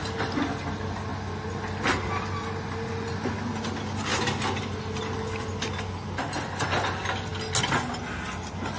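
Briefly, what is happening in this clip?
Hitachi hydraulic crawler excavator digging.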